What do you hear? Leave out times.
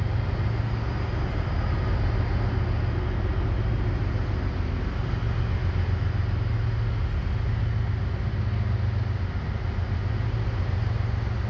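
Steady low rumble of Norfolk Southern diesel freight locomotives approaching.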